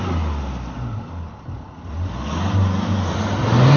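Mitsubishi L200 pickup's engine running at low revs while crawling through deep mud, then revving up hard about three and a half seconds in as the truck pushes over a mud lip.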